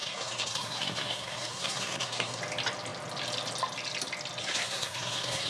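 Hot oil sizzling and crackling steadily as pastel turnovers shallow-fry in a cast-iron skillet.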